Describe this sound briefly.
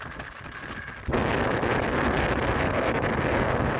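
Wind buffeting the microphone of a moving car.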